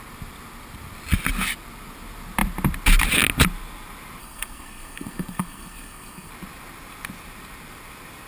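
Handling noise on a hand-held GoPro camera: knocks and rubbing against the housing in two bursts, one about one and a half seconds in and a louder one around three seconds in, then a few faint ticks.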